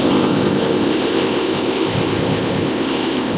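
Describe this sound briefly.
Light super stock pulling tractor's turbocharged diesel engine running flat out under load.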